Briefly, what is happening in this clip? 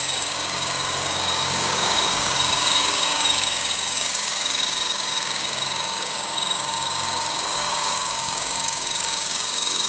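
Electric Align RC helicopter, a 550 converted to 600 size, in flight: a steady high whine from its motor, gears and rotor, wavering slightly in pitch as it manoeuvres.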